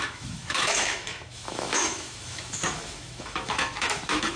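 Scattered light clicks and knocks of a hard plastic toy cement mixer truck being handled and set down on a play mat.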